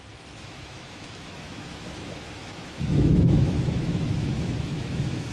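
Steady rain hiss that fades in, with thunder breaking in suddenly about three seconds in and rumbling on beneath the rain.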